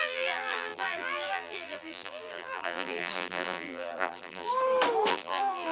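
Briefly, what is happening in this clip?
Several people talking over one another at a dinner table.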